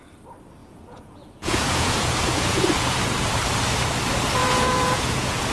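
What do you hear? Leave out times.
A quiet room with a couple of soft clicks.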